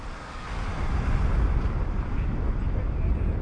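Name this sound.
traffic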